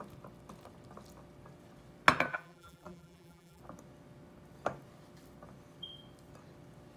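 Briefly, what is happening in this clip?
Hands kneading and squeezing a crumbly wheat-flour dough in a glass mixing bowl: soft rubbing and squishing, broken by sharp knocks against the glass.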